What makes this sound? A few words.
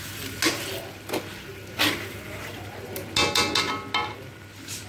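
stirring spoon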